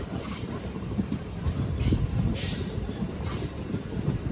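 Electric MEMU train rumbling along a station platform as it draws in, heard from the coach doorway, with short high wheel squeals about once a second.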